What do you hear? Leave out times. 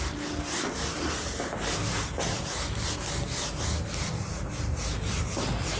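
A whiteboard duster rubbing over a whiteboard in quick repeated strokes, wiping off marker writing.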